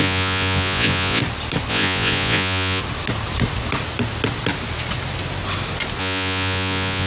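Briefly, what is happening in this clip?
Machete tapping bamboo stakes down into sandy ground.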